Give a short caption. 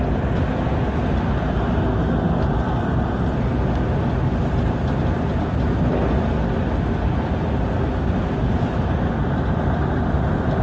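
313 series electric multiple unit running at speed, heard from the front of its motor car: a steady rumble of wheels on rail with a faint steady hum.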